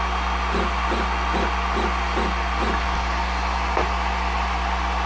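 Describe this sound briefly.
Steady electric machine hum with fan-like noise.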